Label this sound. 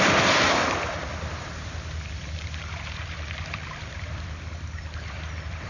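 ocean waves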